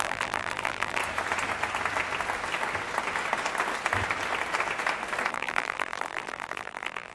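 Audience applauding: dense clapping from many hands, fading away near the end.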